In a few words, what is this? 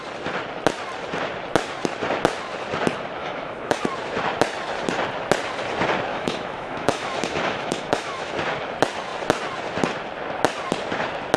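fireworks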